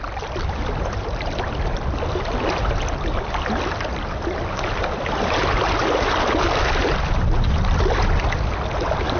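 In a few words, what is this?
water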